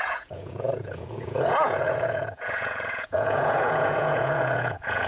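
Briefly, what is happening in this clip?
A large dog growling with its teeth bared.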